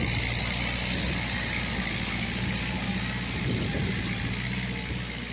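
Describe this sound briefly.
Diesel engine of a VST Shakti MT 270 compact tractor running steadily under load as it pulls a tine cultivator through the soil.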